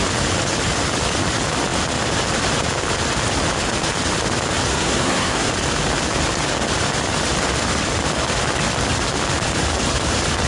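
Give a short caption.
Steady, even patter of falling water drops.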